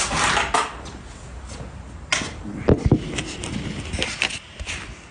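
A door and footsteps on a bare wood floor in an empty room: a rustle at first, then scattered clicks and knocks, the loudest two close together about two and a half seconds in.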